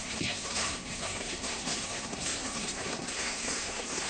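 A metal spoon stirring and scraping a sizzling tomato masala in a steel kadhai, with a sharp clink of metal on metal about half a second in. The masala is being fried down until the tomatoes are fully cooked.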